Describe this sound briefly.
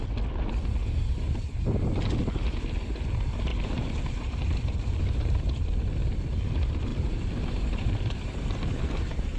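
Wind buffeting the microphone of a camera riding on a mountain bike at speed downhill, with tyres rumbling over the trail surface.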